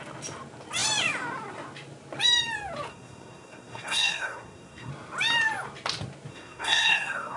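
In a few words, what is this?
kitten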